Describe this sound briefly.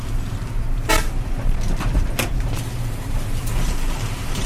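Ashok Leyland 1613 truck's diesel engine droning steadily, heard from inside the cab while driving.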